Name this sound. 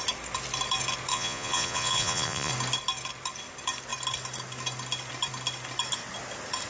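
bell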